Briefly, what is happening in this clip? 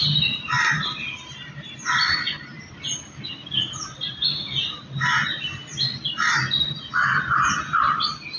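Small birds chirping, with many short calls at irregular intervals that now and then overlap, over a faint low hum.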